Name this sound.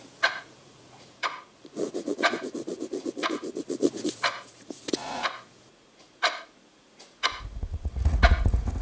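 clock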